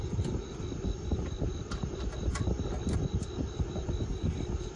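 Socket and extension being turned by hand on an oil drain plug: scattered light metallic clicks and low handling rustle. Crickets chirp steadily behind it.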